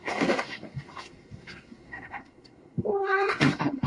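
A cat meows once, a short call about half a second long, near the end. A few brief rustling noises come before it.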